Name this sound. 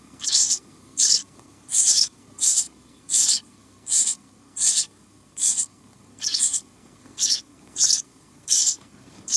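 sparrow nestling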